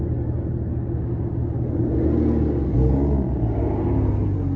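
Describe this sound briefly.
Sports car engine revving hard and accelerating.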